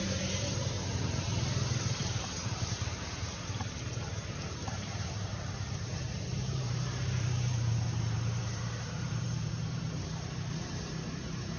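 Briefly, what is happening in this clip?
A motor vehicle engine running.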